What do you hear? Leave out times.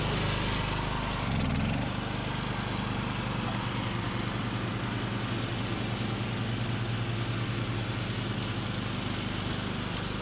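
Husqvarna Rider riding mower's engine running steadily under load as it cuts tall, rough grass and weeds with the deck at maximum height.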